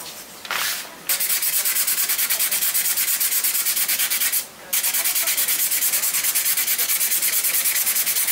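Hand-sanding a small carved wooden piece with sandpaper: quick, even back-and-forth strokes at about six a second, in runs broken by two short pauses.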